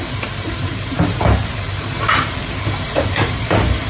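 A handful of sharp clicks and knocks from seasoning containers being picked up and handled, over a low steady hum.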